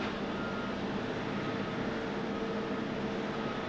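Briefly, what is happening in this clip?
Steady jet-engine noise: a Boeing 787's engines idling while a tug tows it, with a steady whine.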